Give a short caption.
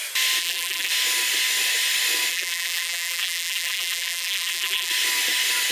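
Benchtop drill press running with a countersink drill bit, boring countersunk screw holes in plywood strips: a steady high motor whine over a hiss.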